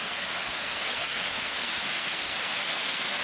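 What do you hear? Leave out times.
Yamabiko Falls, a tall waterfall pouring down a rock cliff onto rocks, making a loud, steady hiss of falling and splashing water.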